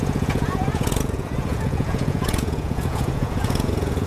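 Small engine of a homemade scrap-built mini car idling with a fast, even putter, with a few sharp clicks and rattles over it.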